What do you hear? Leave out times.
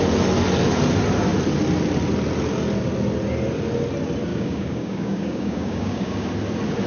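Several racing lawn mowers' small engines running hard together.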